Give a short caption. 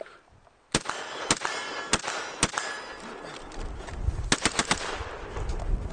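AR-15-pattern 5.56 rifles firing fast strings of semi-automatic shots, with short pauses between strings.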